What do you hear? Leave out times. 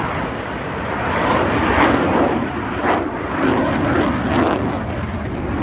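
Loud jet noise from a Eurofighter Typhoon's two EJ200 turbofan engines as it flies overhead, swelling and fading, with short crackling spikes through it.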